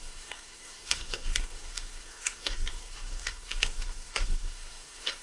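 Computer keyboard typing: faint keystrokes in a few short, irregular bursts, as a login name and password are entered.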